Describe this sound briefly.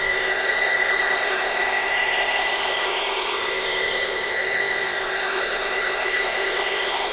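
Handheld heat gun running steadily, a fan whir with a steady hum, blowing hot air to dry a wet glued surface.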